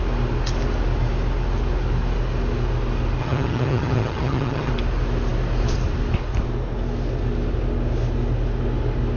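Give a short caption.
Air-conditioner condenser starting up after its contactor pulls in.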